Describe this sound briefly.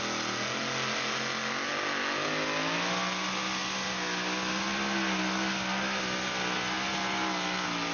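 Modified two-wheel-drive pulling truck's engine at full throttle under heavy load, dragging a weight sled. Loud and steady.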